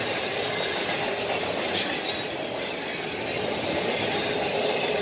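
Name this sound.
train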